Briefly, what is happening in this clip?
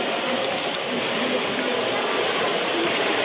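Steady hiss of rushing water, with faint far-off voices now and then.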